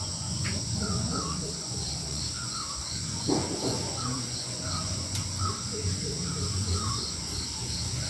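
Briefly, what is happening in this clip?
Rural outdoor ambience.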